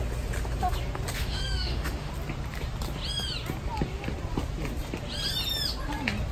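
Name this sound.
animal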